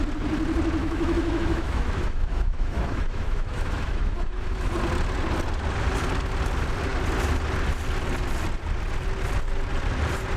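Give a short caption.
Diesel tractor engine running steadily under load while pulling a plough, with a faint steady whine in its note.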